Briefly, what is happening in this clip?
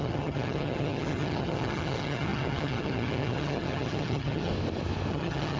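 Wind noise on the microphone, with a steady low hum underneath.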